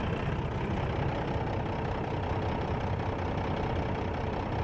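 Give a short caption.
1995 Mack CH613 dump truck's Mack EM7 12.0-litre inline-six turbo diesel running steadily at idle.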